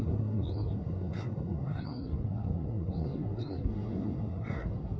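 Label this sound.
gull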